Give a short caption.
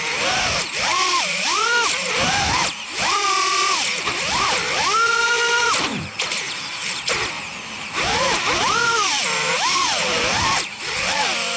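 Electric motors and 5-inch three-blade propellers of a 4S FPV quadcopter, heard from its onboard camera.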